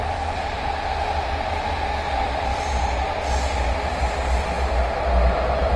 Sanchong District, New Taipei City - Luzhou Line
from Daqiaotou Station to Luzhou Station, Binaural recordings, Zoom H6+ Soundman OKM II